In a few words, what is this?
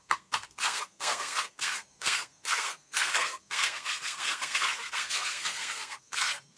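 trowel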